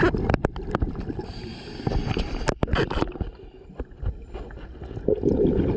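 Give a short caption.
Scuba diver breathing underwater through an open-circuit regulator.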